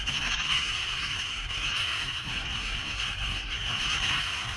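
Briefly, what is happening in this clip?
Motorcycle on the move.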